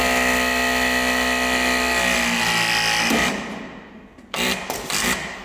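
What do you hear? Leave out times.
Battery-powered hydraulic cable tool running under load on a cable core: a steady motor whine whose pitch sags as the jaws build pressure.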